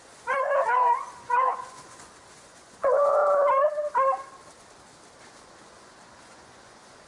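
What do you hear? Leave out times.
Beagle baying on a hare's scent.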